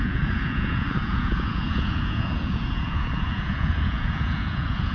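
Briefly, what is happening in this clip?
Twin Rolls-Royce Avon turbojets of an English Electric Lightning running at taxi power: a steady jet rumble with a thin whine.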